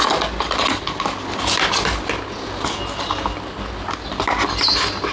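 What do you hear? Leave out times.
Hands handling a cardboard earbud box and its paper inserts: irregular rustling, tapping and scraping with scattered sharp clicks.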